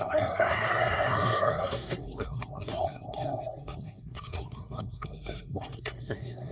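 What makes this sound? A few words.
rooster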